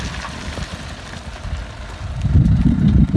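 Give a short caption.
A vehicle engine idling.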